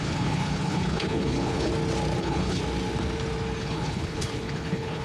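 A steady motor drone with a constant hum that comes in about half a second in. Over it are a few sharp clicks as the metal push bar and handle of a glass door are tried.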